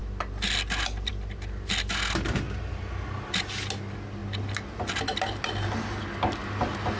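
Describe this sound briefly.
Metal ladle clinking and scraping irregularly against the sides of an aluminium pot while boiled corn cobs are turned and lifted in their water, over a steady low hum.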